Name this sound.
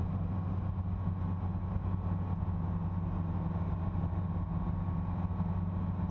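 vehicle engine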